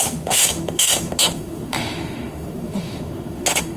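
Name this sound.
marker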